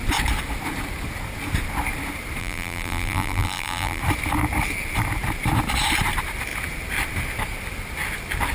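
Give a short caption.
Scattered knocks and scrapes as a sea kayak with the camera mounted on it is moved about on the shore, over a faint steady hiss.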